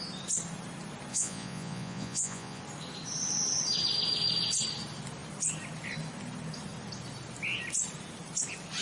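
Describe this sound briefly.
Birds chirping: short sharp high chirps.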